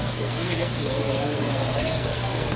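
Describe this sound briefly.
Indistinct talking over a steady hiss and a low hum, as from a standing steam locomotive simmering at the platform.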